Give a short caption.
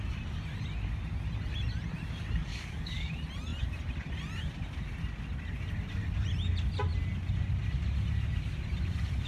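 A large flock of great-tailed grackles calling together: a dense, continuous din of many overlapping short sliding calls, over a steady low rumble.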